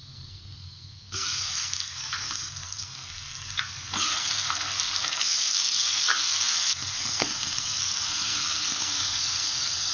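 Hot oil in a wok sizzling as food is stir-fried, with a metal spatula scraping and clicking against the pan. The sizzle starts suddenly about a second in and grows louder around three and a half seconds in.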